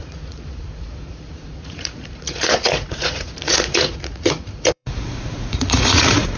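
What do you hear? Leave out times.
Slime being poked, stretched and pulled by hand, making irregular sticky crackles and tearing pops.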